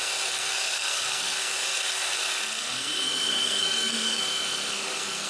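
A cordless drill spinning a small bit that grinds against a steel door strike plate: a steady whirring grind with a thin high whine. The bit is filing about an eighth of an inch off the plate's bottom edge, which sits too high for the door latch to catch.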